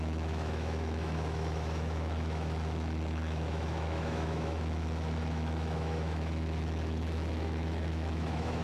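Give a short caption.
Light single-engine propeller airplane's piston engine running at takeoff power, a steady drone heard inside the cockpit.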